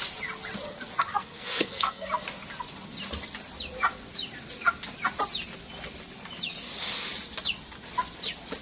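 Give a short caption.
A flock of broiler chickens clucking and giving many short, high peeps as they crowd around freshly scattered feed.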